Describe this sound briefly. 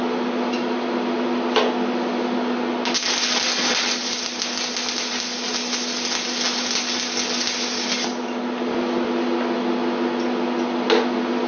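Stick welding: the electric arc crackles and hisses in two long spells, over a steady hum from the welding machine. Between the spells come quick light metallic taps and clicks, a few of them sharper.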